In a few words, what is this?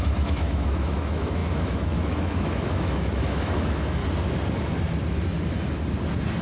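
freight train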